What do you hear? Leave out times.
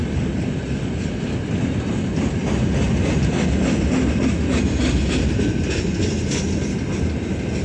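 Freight train of open gondola wagons rolling past over a low concrete bridge: a steady rumble.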